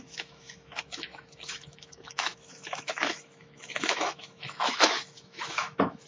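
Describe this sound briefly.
Clear plastic shrink wrap being torn and peeled off a cardboard product box.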